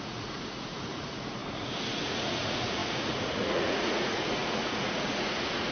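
Car wash water spray drumming on a car's windshield and body, heard from inside the car; the spray gets louder and harsher about one and a half seconds in as water sheets over the glass.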